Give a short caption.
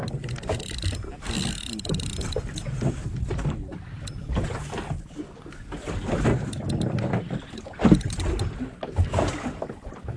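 A speedboat on the water: a deep, uneven rumble of running and water noise, broken by many irregular knocks.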